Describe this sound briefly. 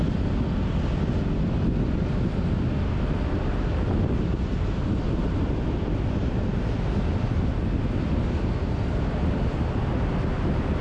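Steady wind rush on the microphone of a moving motorcycle taxi, with a constant low rumble of the motorcycle and its tyres on the road underneath.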